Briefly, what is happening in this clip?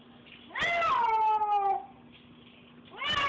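Cat meowing loudly.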